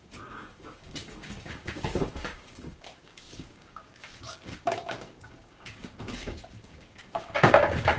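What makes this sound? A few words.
dog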